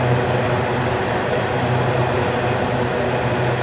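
Coal train's hopper wagons rolling across a rail bridge: a steady rumble of wheels on rails with a constant low hum underneath.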